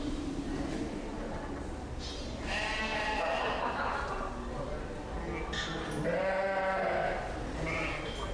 Woolfest, Mitchell's Auction House, Cockermouth, Cumbria, UK - Sheep baaing at the start of the second day of Woolfest
This is the sound of the sheep in their pens at the start of day two of Woolfest. Woolfest is an amazing annual festival of sheep and wool where knitters can buy all manner of amazing woolly produce but also meet the shepherds and animals from whom these goods ultimately come. The festival is held in an enormous livestock auction centre, and the first and last comrades to arrive are the sheep, alpacas, and other friends with spinnable fleece or fibre. Their shepherds and handlers often camp on site and before the knitters arrive in their droves at 10am the pens are swept clean and the animals are checked over and fed. One of the shepherds explained that the sheep baa lots at this point in the day because each time a person walks by their pens they think they might be bringing food. You can also hear the swifts that roost in the roof of the auction mart, the rusty gates of the pens, the chatter of stall holders and somebody sweeping.
27 June 2015